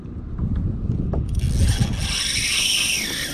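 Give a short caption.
A spinning fishing reel being cranked.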